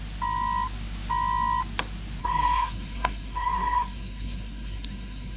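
Handheld communicator (commlock) beeping four times, a steady mid-pitched tone of about half a second each, roughly once a second: an incoming call signal. A couple of sharp clicks fall between the later beeps.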